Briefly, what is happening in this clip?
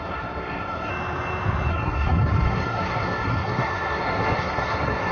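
Rail-converted diesel semi truck pulling freight cars away.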